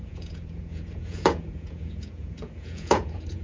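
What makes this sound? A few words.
handling noise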